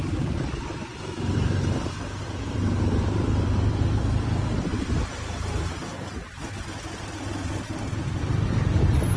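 Motorcycle engine of a Philippine tricycle running, its level rising and falling every few seconds.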